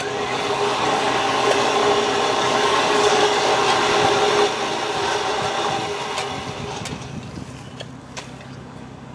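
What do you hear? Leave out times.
A motor runs steadily with a hum under it as it pulls on a strap hitched to a boulder.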